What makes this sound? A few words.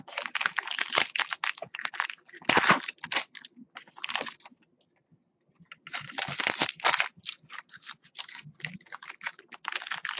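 card pack wrapper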